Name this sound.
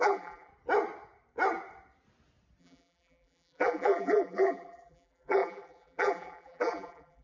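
dog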